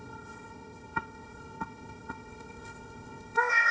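A tennis ball landing and bouncing on hard ground, three short knocks, each fainter and closer together. Near the end a small child's voice sounds a long, high-pitched 'oh' that slides down in pitch.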